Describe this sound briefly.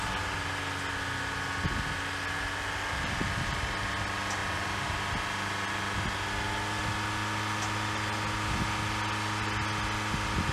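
Car engine idling steadily as the donor vehicle in a jump start, charging a dead semi truck's batteries through jumper cables.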